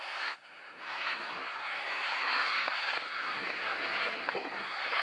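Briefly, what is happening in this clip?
Skis scraping and sliding on snow during a descent, mixed with wind rushing over the camera microphone. A few short scrapes come first.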